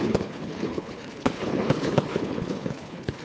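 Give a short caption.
Rubro Event Thunder and Roses 120-shot compound fireworks cake firing: a rapid, continuous run of shots launching and bursting with crackling, in pulsing clusters.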